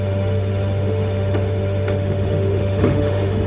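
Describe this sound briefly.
Steady electrical hum and hiss, the noise floor of an old lecture recording.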